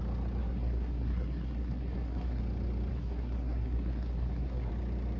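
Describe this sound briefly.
Diesel engine of a New Holland D95B XLT crawler dozer idling steadily, a low, even hum.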